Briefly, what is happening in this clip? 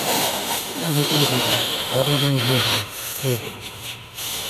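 Water jet from a Proffix 12 V DC portable pressure washer spraying onto wet concrete and a car's wheel and wheel arch, a steady hiss of spray.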